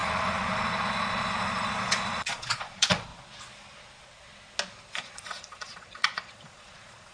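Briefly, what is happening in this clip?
A steady appliance hum with a few fixed tones.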